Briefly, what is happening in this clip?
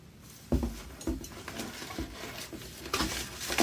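Rummaging through a box of products by hand: a series of knocks and clunks of items being moved, with short bursts of packaging rustling.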